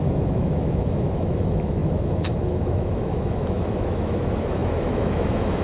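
Steady low rumbling background noise, with a faint high steady tone that fades out about halfway and one sharp click about two and a half seconds in.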